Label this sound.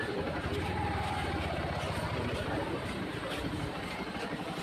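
motorcycle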